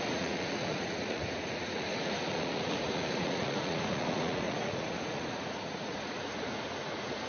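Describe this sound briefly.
Sea surf breaking and washing up a sandy beach: a steady rushing noise that swells and eases as the waves come in.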